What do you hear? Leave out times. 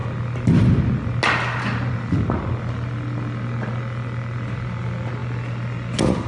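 Batting-cage pitch: a steady machine hum.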